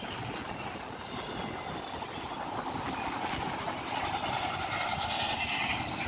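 Double-stack intermodal freight train's well cars rolling past close by: a continuous rumble and clatter of steel wheels on the rails. It gets louder, with more high-pitched noise, about four and a half seconds in.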